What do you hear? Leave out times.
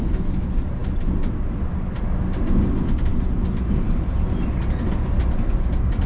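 Volvo B11R coach's six-cylinder diesel engine and road noise running steadily on the move.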